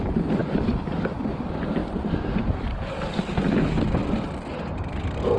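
Sick Bicycles Dave hardtail mountain bike riding over a rocky, rooty forest trail: continuous tyre and frame rattle over a low rumble, with frequent sharp knocks as the wheels strike rocks and roots.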